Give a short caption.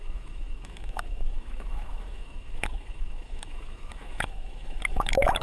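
Muffled underwater sound of a swimming pool picked up by a submerged camera.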